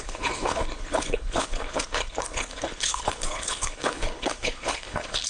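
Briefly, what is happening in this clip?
Close-miked eating sounds: a person biting, crunching and chewing food in a dense run of crisp, rapid clicks.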